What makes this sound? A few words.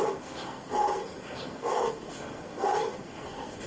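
breathing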